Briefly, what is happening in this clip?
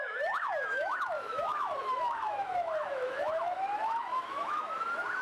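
Emergency-vehicle sirens on an arriving fire engine and the vehicles with it, two sounding together.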